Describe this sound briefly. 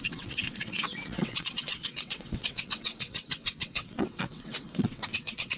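A small hand tool scraping and picking at the eye of a steel axe head, clearing out remnants of the old wooden handle.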